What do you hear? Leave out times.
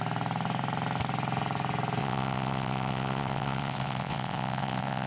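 Wheel Horse RJ58 garden tractor's 4-horsepower single-cylinder Kohler engine running steadily while the tractor is driven around.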